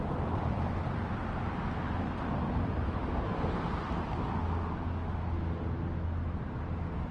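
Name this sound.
road traffic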